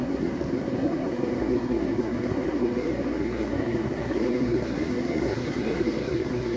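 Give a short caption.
Ocean waves soundtrack playing through a TV's speakers: a steady rushing surf noise.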